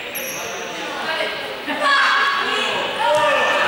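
A ball bouncing on a sports-hall floor amid young people's voices calling out, echoing in the large hall; the voices grow louder about two seconds in.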